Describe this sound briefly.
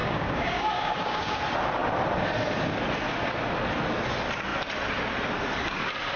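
Ice hockey rink ambience during play: a steady noisy rush with murmured spectator voices and skates scraping the ice.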